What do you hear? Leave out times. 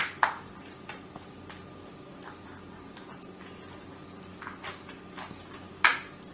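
Sharp plastic clicks and snaps as the hand blender's plastic handle housing is worked apart by hand.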